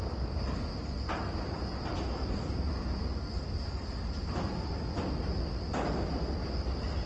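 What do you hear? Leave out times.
Railway station ambience: a steady low rumble under a constant high-pitched trill, with a few scattered knocks.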